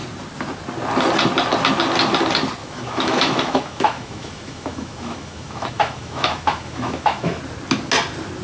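Sewing machine stitching through a thick quilt in two short bursts of rapid stitches, about eight a second, then a scatter of single stitches and clicks as the quilt is eased along.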